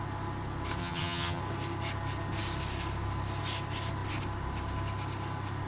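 Pen drawing on paper: a series of short scratchy strokes, some ruled along a straightedge, over a steady low electrical hum.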